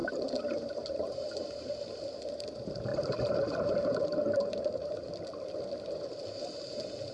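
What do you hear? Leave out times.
Scuba diver breathing through a regulator underwater.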